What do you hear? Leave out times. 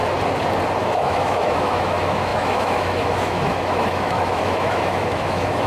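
Nankai 2000 series electric train, fitted with early Hitachi GTO VVVF inverters, running at steady speed, heard from inside the car. A continuous rumble of wheels on the rails rides over a low steady hum.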